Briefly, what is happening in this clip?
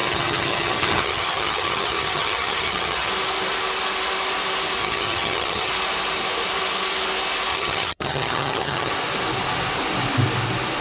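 Gear-cutting machine running steadily as a disc milling cutter cuts teeth into a steel spur gear blank: a steady hum under an even hiss of cutting.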